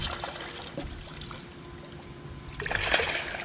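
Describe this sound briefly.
A hooked snook thrashing and splashing at the water's surface beside the boat as it is reeled in, in several separate bursts of splashing.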